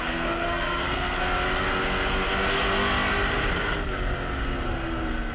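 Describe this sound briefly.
Race truck's V8 engine at racing speed, heard from inside the cockpit.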